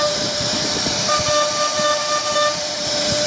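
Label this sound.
CNC router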